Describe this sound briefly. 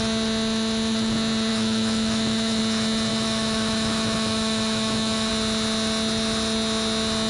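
RC model airplane's motor and propeller heard from an onboard camera.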